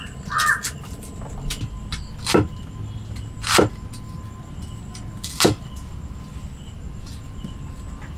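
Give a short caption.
Large steel kitchen knife chopping shallots and tomato on a wooden log chopping block: scattered knocks.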